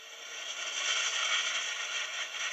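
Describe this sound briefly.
Cabin noise of a Holden Rodeo ute with a turbocharged C20LET four-cylinder engine being driven on a race track.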